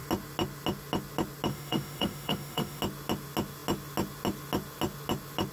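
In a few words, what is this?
ticking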